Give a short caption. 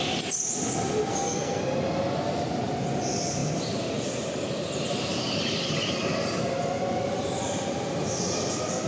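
Go-kart driving on a track.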